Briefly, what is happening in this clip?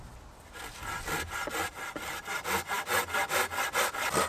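Folding hand saw cutting through a thin bark-covered wooden pole. A few short strokes come first.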